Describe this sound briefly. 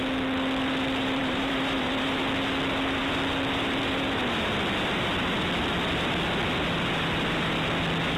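Electric motor and propeller of a Parkzone T-28 Trojan RC plane in flight, heard from its onboard camera: a steady hum under a heavy rush of air.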